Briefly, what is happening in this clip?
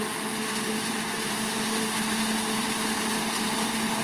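Claas Jaguar 970 self-propelled forage harvester working flat out, chopping maize, with a John Deere tractor and trailer running alongside: a steady, unbroken engine drone with a chopping hiss over it, growing gradually louder as the machines come closer.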